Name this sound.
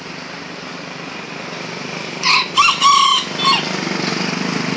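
rooster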